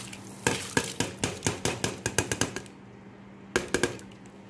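Washed rice poured into a stainless steel pot of boiling water, followed by a quick run of about a dozen sharp knocks against the pot, then a few more about three and a half seconds in. A steady low hum runs underneath.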